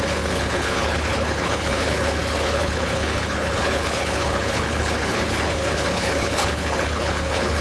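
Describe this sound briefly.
Diesel locomotive cab interior at speed: the EMD F40PH-2C's diesel engine drones steadily over wheel and rail noise.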